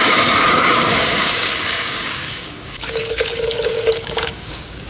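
Liquid poured into a hot wok: a loud hiss of steam as it hits the hot metal, fading out over the first two or three seconds, then the stream splashing into the pooled liquid for about a second and a half.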